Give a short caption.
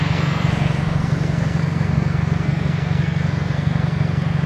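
A steady low engine drone.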